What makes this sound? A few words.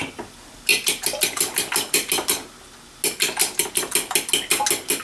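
spoon and bowl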